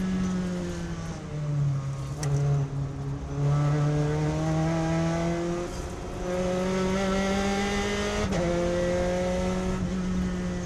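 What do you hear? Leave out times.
Gen3 Spec Racer Ford's engine heard from the cockpit, braking for a corner with downshifts from fifth to third, its pitch falling with quick jumps.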